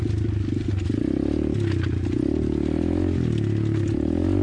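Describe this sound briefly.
Apollo RFZ 125cc pit bike's single-cylinder four-stroke engine running while riding over loose rock, its pitch dropping and rising several times as the throttle is rolled off and on. Short clattering knocks from stones and the bike's chassis come through with it.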